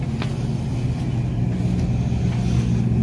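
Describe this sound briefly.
Carpet-cleaning extraction machine running at a steady low drone, with a few light clicks over it.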